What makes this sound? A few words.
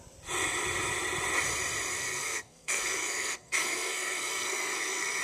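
compressed air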